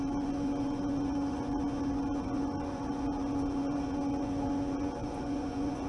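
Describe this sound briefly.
Steady machine hum: a drone with several fixed higher tones over an even hiss, unchanging in level.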